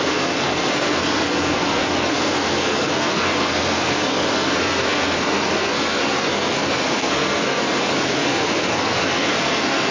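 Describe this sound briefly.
Steady, loud rushing noise of a corrugated-cardboard single-facer line running.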